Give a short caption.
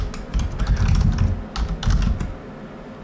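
Typing on a computer keyboard.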